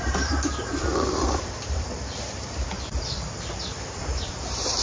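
A person slurping hot instant-noodle broth from a spoon for about the first second and a half, then a short hissy slurp near the end.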